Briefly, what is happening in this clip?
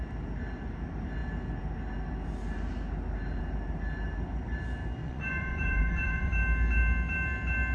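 Approaching diesel train with a low rumble.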